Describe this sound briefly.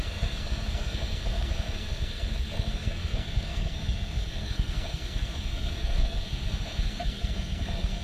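Suzuki Shooter FV110 moped's 110 cc single-cylinder four-stroke engine running steadily at low riding speed, under constant wind and road rumble.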